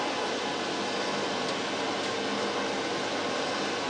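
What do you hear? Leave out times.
Steady rush of air and flame from a Greenheat Airmax forced-air boiler: the blower drives air into the burner bed, and the fire burns hard, with an occasional faint tick.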